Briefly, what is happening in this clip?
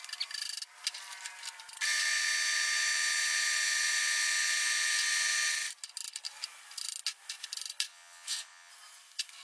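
Metal-on-metal taps and clinks of a hammer and tools working a new U-joint, with its caps and inner C-clips, into a Dana 60 front axle shaft yoke held in a bench vise.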